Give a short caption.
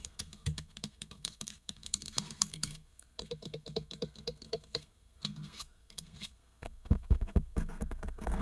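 Long fingernails tapping and scratching rapidly on a foam microphone windscreen, close to the mic, with dense clicks and deep muffled thumps. The strokes come in stretches that swell and ease.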